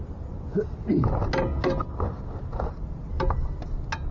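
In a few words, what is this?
hand tools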